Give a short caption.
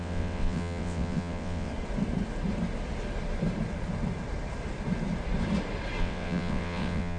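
Inside a passenger train carriage: the steady low rumble of the train with a regular clickety-clack of wheels over rail joints, under a soft hiss of rain.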